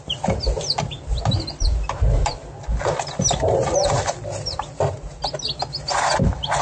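Baby chicks peeping, a steady stream of short high chirps, some gliding up or down in pitch, while they eat cracked corn. Sharp taps of beaks pecking the feed dish come in among the peeps.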